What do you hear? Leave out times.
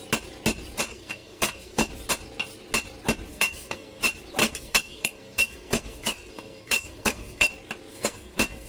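Hand hammer forging a red-hot steel bar on a piece of railway rail used as an anvil.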